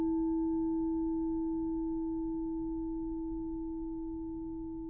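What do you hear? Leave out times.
A struck singing bowl ringing out.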